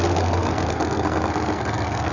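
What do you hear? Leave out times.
Roots-supercharged 511 Hemi V8 of a 1970 Chevelle doorslammer.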